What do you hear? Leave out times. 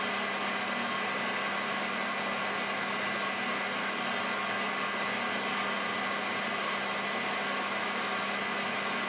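Vacuum cleaner running steadily: a constant rush of air with a steady motor whine held at one pitch through it, no changes in speed or level.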